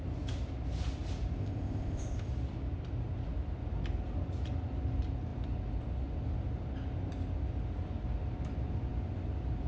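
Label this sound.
room hum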